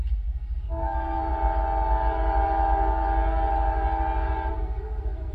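Approaching freight train's lead diesel locomotive sounding its multi-chime air horn in one long blast of several tones at once. It starts about a second in and stops about five seconds in, over a steady low rumble.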